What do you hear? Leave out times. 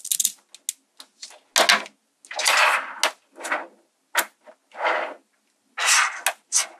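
Small magnetic balls clicking and snapping together as they are pulled apart and pressed into rows, in irregular runs of rapid clicks with gaps between.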